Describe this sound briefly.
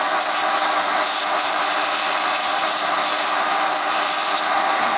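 Compressed air from a compressor's blow gun jetting steadily into a chainsaw's oil pump housing to blast out dirt and old oil, a constant hiss over a steady low hum.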